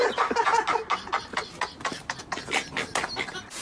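A man's voice in rapid short bursts, choppy and excited, then a burst of static-like hiss near the end.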